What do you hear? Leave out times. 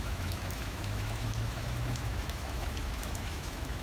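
Heavy rain pouring steadily, a dense hiss full of sharp patters from large drops, with low gusts of wind on the microphone now and then.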